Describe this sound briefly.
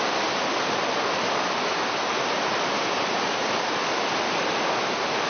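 White-water rapids rushing over boulders in a mountain river: a steady, even rush of water that does not let up.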